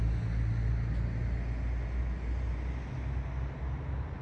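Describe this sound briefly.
Steady low rumble of road traffic.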